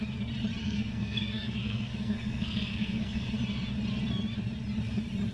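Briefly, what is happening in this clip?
A steady engine drone runs throughout.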